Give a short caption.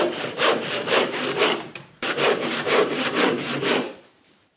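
Cheap handsaw cutting across a 4x2 timber clamped to the bench, in quick, even strokes.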